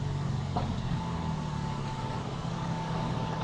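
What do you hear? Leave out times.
Roll-up garage door opening under its electric opener, with a steady motor hum.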